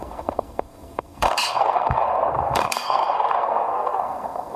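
Two shots from a Beretta pistol, about a second and a half apart, over the steady ringing of struck steel targets.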